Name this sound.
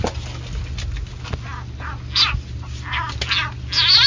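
bird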